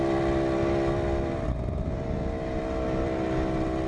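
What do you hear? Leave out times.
Dirt bike engine running under way, the rider's own bike heard close up with rough wind and trail noise underneath.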